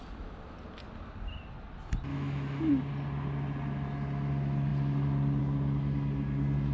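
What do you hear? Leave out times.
Background noise with a few clicks.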